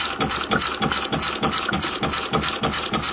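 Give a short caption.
Home-built single-cylinder horizontal true-diesel model engine (20 mm bore, 40 mm stroke, burning a kerosene and lamp-oil mix) running steadily under its own power after a cold start by cranking handle, firing in a rapid, even beat with its injection timing just advanced.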